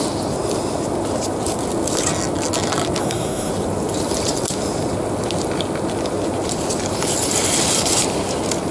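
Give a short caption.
Cord being wrapped and pulled tight around crossed wooden poles: faint rustling and rubbing of twine on bark.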